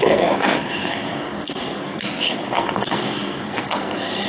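Plastic tableware being handled: a handful of sharp, separate clicks and taps and soft rubbing as a yellow plastic food container is picked up and lifted.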